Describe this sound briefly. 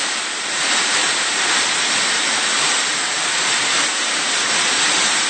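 Laser cutting machine running while cutting a clear acrylic sheet: a loud, steady rushing noise with a thin, high whine on top.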